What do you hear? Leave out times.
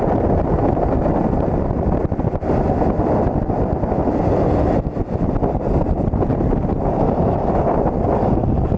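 Steady wind rush on the camera microphone of a motorcycle riding at road speed, mixed with the bike's running and road noise as one dense, low rumble.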